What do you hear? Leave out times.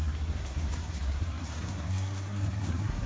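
A low, uneven rumble.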